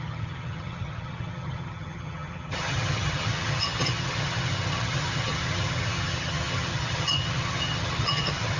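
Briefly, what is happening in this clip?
Steady low mechanical hum with a spoon clinking sharply now and then against a ceramic bowl, a few clinks in two small clusters, as samosa pieces are dipped into a batter slurry.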